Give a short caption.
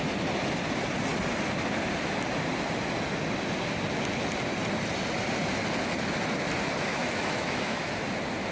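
Small surf waves washing onto a sandy beach.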